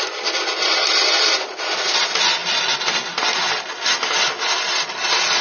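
Utility knife blade slicing through 5 mm XPS foam board, a noisy scratching drag in uneven strokes.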